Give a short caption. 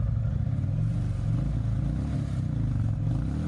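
Stock Indian Chieftain V-twin running through its factory exhaust.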